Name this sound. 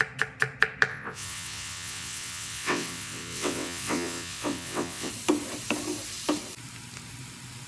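frying pan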